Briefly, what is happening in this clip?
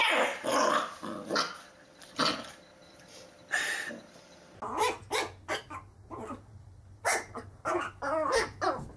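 Puppies barking in short, sharp yaps.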